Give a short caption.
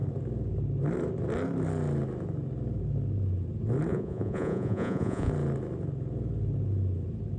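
Camaro SS V8 exhaust being revved.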